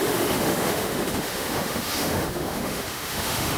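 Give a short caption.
Small waves washing in over the sand at the water's edge, with wind buffeting the microphone.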